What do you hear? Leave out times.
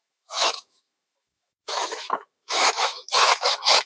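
A blade cutting and scraping into the fibrous stem of a pisang tanduk (horn plantain) in irregular runs of quick strokes, with short pauses between runs.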